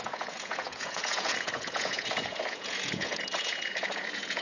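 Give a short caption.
A bicycle rattling over brick street paving: a dense, uneven run of clicks and knocks.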